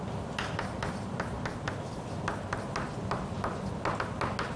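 Chalk writing on a chalkboard: a quick, irregular run of short taps and scratches as the letters are stroked out, starting about half a second in.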